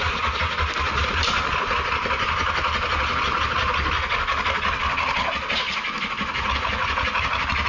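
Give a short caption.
A big grey American Bully XL dog panting fast and steadily, open-mouthed with its tongue out.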